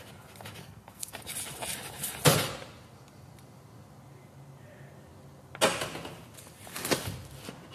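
Hands opening a cardboard product box: scraping, rustling and clicking of cardboard and a peeled plastic seal tab, with two louder knocks, about two seconds in and about five and a half seconds in.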